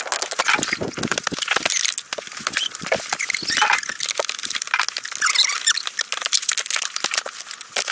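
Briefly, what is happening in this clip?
Hens scratching and pecking in the coop, giving many quick clicks and rustles, with soft high squeaky calls among them.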